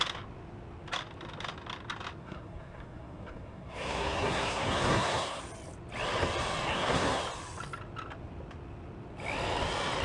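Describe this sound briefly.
Power drill boring holes through a door's two sheet-metal skins and insulation core.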